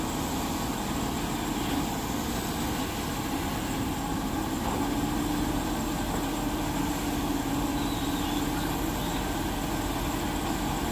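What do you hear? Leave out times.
Heavy tow truck engines running steadily under load as they winch an overturned box truck upright. A few short knocks sound through it.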